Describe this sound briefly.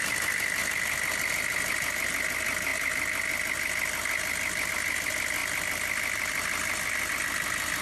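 Chevrolet 2500's 6.5-litre turbo diesel V8 idling steadily, with a steady high whine running over the engine sound.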